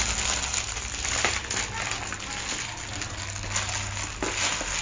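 Clear plastic bags crinkling and crackling as they are handled and pulled open, with a few clicks.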